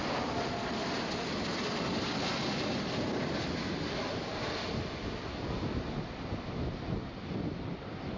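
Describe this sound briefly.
Airbus A330 twin-jet airliner on final approach.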